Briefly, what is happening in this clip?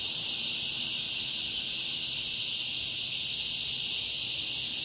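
Loud, steady high-pitched chorus of cicadas droning without a break.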